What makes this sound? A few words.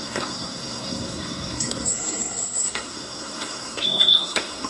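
bird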